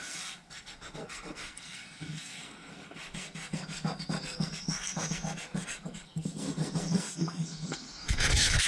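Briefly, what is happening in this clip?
A plastic squeegee and fingertips rubbing and scraping a vinyl registration decal down onto a painted aluminum boat hull, in a steady run of small rubs and scratches.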